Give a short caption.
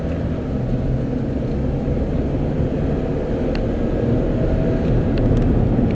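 Engine and road noise of a moving car heard from inside its cabin: a steady low rumble that grows slightly louder as the car drives on.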